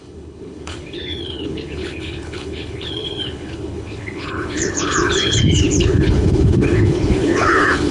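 Birds calling all around: repeated short downward-sliding calls and quick high trills, fading in after about a second. A few low thumps come through around the middle.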